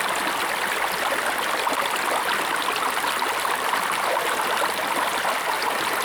種瓜坑溪, 成功里Puli Township - Stream
Stream
Zoom H2n MS+XY
Puli Township, Nantou County, Taiwan, 20 April 2016, ~15:00